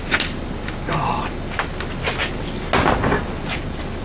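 A series of knocks and bangs, the loudest about two and a half seconds in and again near the end, over a steady low background.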